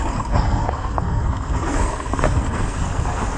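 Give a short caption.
Mountain bike rolling along a dirt forest trail: steady tyre and drivetrain noise with small rattles and knocks, under heavy wind rumble on the microphone.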